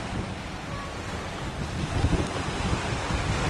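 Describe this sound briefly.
Wind buffeting the microphone in gusts.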